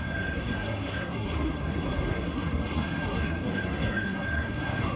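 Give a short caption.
Double-stack container freight cars rolling past on the rails: a steady, unbroken rumble of wheels on track, with a continuous high-pitched squeal over it.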